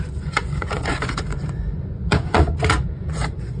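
Clear acrylic cutting plates and a plastic embossing folder being handled and pulled apart: a few light clicks, then a quick cluster of sharp plastic clacks a little past halfway.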